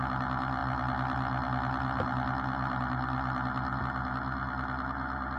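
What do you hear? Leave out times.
Rollback tow truck's engine running steadily while it drives the winch pulling an overturned pickup over onto its side.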